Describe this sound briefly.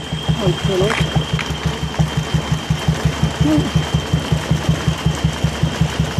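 Tropical rainforest ambience.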